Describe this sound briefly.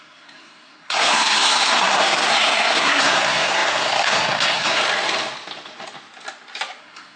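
Food processor with a shredding disc shredding zucchini pushed down the feed tube.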